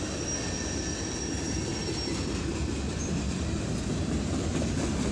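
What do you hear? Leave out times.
Freight train of tank cars and boxcars rolling past close by: a steady, heavy rumble of wheels on the rails.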